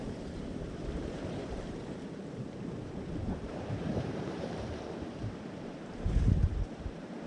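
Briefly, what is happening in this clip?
Surf washing against a rocky shoreline.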